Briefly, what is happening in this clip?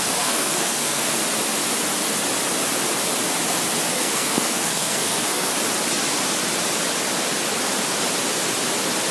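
A waterfall rushing: falling water cascading over rocks, giving a steady hiss.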